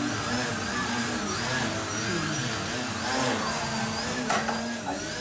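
Small electric motors and propellers of foam aerobatic RC planes whining, the pitch rising and falling with the throttle as the planes hover.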